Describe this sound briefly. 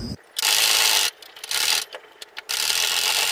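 Domestic sewing machine stitching through a thick layered sole of fabric, foam and denim, running in several short, faint spells with pauses between.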